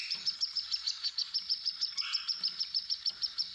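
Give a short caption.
Cockatiels chirping.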